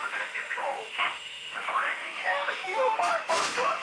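A voice speaking over a two-way radio on a Skywarn weather-spotter net, with a brief burst of noise near the end.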